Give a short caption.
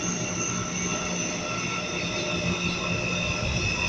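CPTM Series 9500 electric commuter train moving slowly along the platform, with several steady high-pitched tones of wheel squeal and motor whine over a low rumble.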